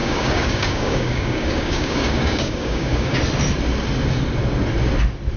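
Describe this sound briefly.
Container wagons of a freight train rolling past close by: a steady rumble with wheels clacking over the rail joints.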